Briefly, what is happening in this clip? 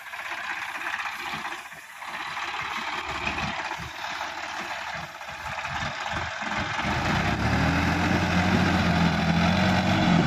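Sonalika DI 50 RX tractor's diesel engine running under heavy load as the tractor drags its rotary tiller through deep paddy mud.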